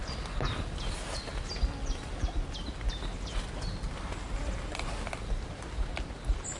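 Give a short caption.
Forest songbirds chirping.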